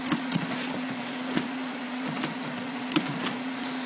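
Computer keyboard keystrokes: a slow, irregular scatter of about nine short clicks over a steady low hum and hiss.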